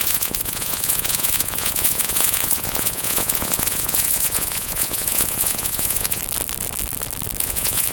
Sound effects > Other
Suburban Firepit 2025-06-14 10PM, Some Neighborhood Noise
Small fire in my backyard pit, medium sized logs, 10PM, sizzles are from juniper branches flaring. There's some random noise like cars and dogs barking in the background. Recorded with a Zoom H4n in close proximity.
H4n, outdoors, firepit, neighborhood, fire, Zoom